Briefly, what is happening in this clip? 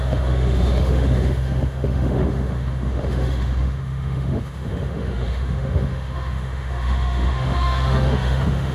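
Diesel engines of a small crawler bulldozer and a 5-ton dump truck running together.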